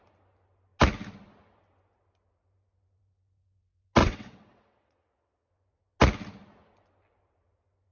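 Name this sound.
pistol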